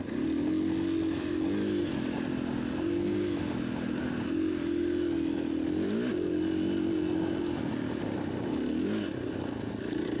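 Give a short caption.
KTM 500 XCF-W single-cylinder four-stroke dirt bike engine under way, its pitch rising and falling again and again as the throttle is opened and rolled off.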